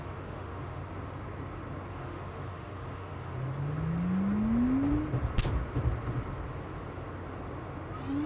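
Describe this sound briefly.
Steady low car-interior engine drone with a hum.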